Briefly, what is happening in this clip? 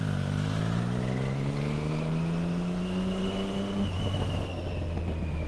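Triumph Street Triple 675R's 675 cc inline-three engine accelerating.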